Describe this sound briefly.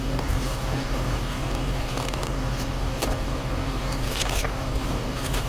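Steady low background hum with a few soft clicks and a brief rustle of paper as a picture book is handled and its page turned.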